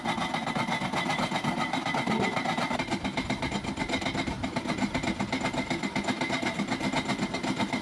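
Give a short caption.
Homemade belt-and-flywheel generator rig running steadily, a rapid, even mechanical chugging with no pauses.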